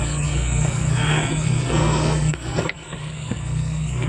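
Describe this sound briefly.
Played-back soundtrack of a night-time video.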